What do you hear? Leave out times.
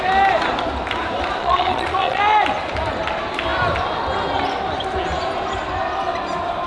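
Busy echoing sports-hall sound of dodgeball play: balls thudding and bouncing on the hardwood court, short sneaker squeaks, and players' shouts and voices from around the hall.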